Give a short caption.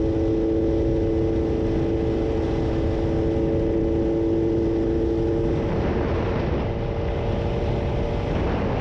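Yamaha YDS3's air-cooled two-stroke parallel-twin engine running at a steady cruising speed, with heavy wind noise on the microphone.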